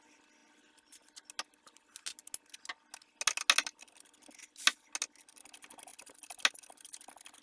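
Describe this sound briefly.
Hand ratchet clicking as the hub-to-knuckle Allen bolts are run in.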